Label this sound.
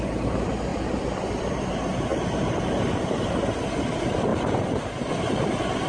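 bulldozer engine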